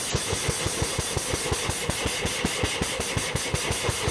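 Metal dish (صحن) beaten rapidly and repeatedly against a man's head, a fast even run of metallic hits at about nine a second.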